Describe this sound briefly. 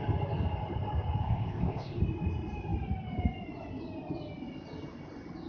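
SEPTA Market–Frankford Line subway-elevated train pulling into the station: its electric traction motors whine in several tones that slide steadily down in pitch as it brakes, over a rumble of wheels on rail that fades as it slows.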